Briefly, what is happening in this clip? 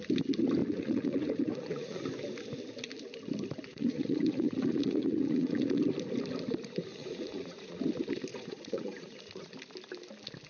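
Scuba diver breathing through a regulator underwater.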